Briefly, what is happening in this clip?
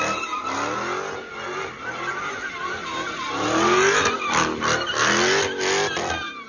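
A car doing donuts: its engine revving up and down over and over while the rear tires squeal and spin.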